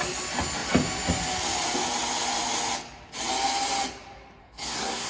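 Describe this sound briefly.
Cordless drill running in three bursts, one long and two short.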